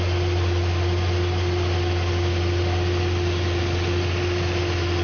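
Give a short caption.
Diesel engine of a heavy truck loaded with tens of tons of coal, running loud and steady under load as it climbs a steep hill, a constant low drone with no change in pitch.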